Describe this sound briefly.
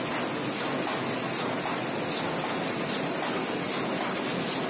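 SimSun Alpine-145 sheet-fed UV spot coating machine running: steady mechanical clatter with rapid, even ticking, over a strong hiss of air from the sheet feeder's suction and blower head.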